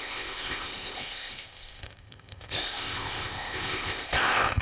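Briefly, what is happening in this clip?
Corded electric drill with a spade bit boring a hole down into a wooden log, after a few light knocks as the bit is set in place.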